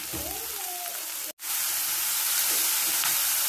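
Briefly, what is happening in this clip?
Chopped onion and green onion sizzling in a frying pan while being stirred with a wooden spatula.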